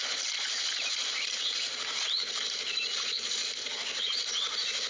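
A freshly landed fish flapping and patting against grass, over a steady hiss with a few short high chirps.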